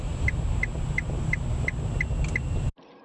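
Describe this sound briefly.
Low steady rumble inside a stopped car's cabin.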